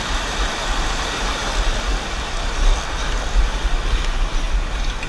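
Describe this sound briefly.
Waves washing and fizzing over a rocky reef shelf, with wind rumbling on the microphone.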